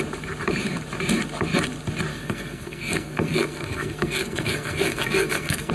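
Metal spokeshave cutting pine, taking a heavier cut in short stabbing strokes to round the back of a spatula blank: a quick run of short scraping cuts as shavings peel off.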